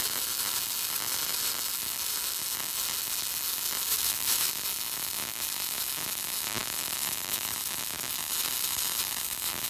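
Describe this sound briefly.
MIG welding arc of a Fuji 270A welder running on thick steel plate under CO2 shielding gas: a steady crackling hiss of wire and spatter.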